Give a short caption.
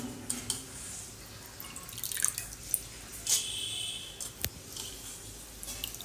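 Water splashing and dripping as a hand scoops soaked moong dal out of a steel bowl of water and drops the wet handfuls into a mixer jar, in irregular short bursts.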